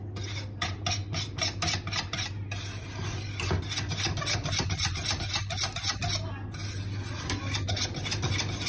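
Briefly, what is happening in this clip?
Wire balloon whisk beating a milk-pudding mixture as it cooks in a stainless steel saucepan, its wires scraping and clicking rapidly against the pan's sides and bottom, with a steady low hum underneath.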